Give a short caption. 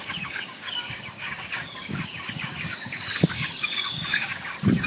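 A flock of broiler chickens clucking and peeping continuously, with several dull low thuds from handling.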